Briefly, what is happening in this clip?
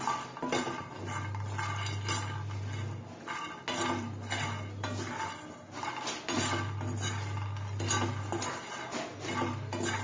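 A metal spoon stirring makhana (fox nuts) that are dry-roasting in a frying pan without oil, making repeated scrapes and clicks against the pan as the light puffs are pushed around.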